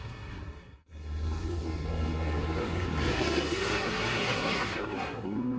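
Maserati GranCabrio's V8 accelerating as it drives past, after a short break in the sound about half a second in. The engine note climbs steadily for about three seconds, then drops sharply near the end and settles at a lower pitch.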